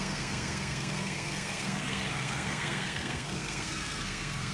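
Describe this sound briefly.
Small propeller aircraft's engine running at a steady drone with rushing wind noise, heard from inside the cockpit.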